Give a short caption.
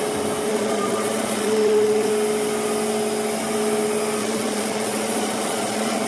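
Steady hum of powered workshop machinery: several constant tones over an even hiss.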